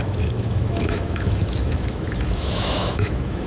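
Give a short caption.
Metal spoon and chopsticks clinking and scraping against ceramic bowls as wet chutney is spooned into a bowl of noodle soup and mixed. There are a few sharp clicks.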